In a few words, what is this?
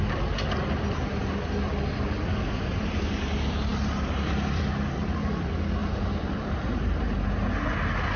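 bulldozer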